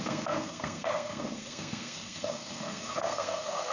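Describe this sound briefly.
Garlic paste sizzling in hot oil in a nonstick pot while it is stirred with a wooden spoon, the sizzle slowly dying down.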